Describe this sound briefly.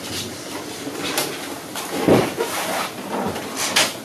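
Irregular knocks and clicks of someone moving about a yacht's wooden interior: footsteps on the cabin floor and a cabin door or lockers being handled.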